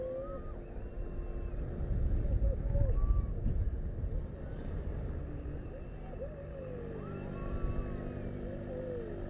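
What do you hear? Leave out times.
Wind rushing and buffeting over the microphone of a rider's onboard camera as a Mondial Turbine gondola swings and turns through the air. Riders' voices cry out several times in short rising and falling glides, over a steady low hum.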